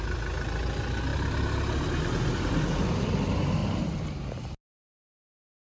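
Toyota Hilux pickup's diesel engine running at low revs as the truck rolls slowly over dirt, cutting off abruptly about three-quarters of the way in.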